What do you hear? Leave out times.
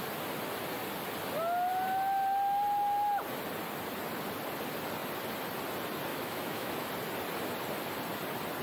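Steady rush of a waterfall and its river, with three loud, long held calls over it, each rising in pitch as it starts.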